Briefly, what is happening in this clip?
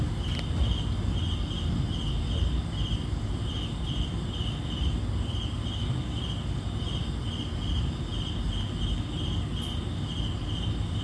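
A cricket chirping steadily.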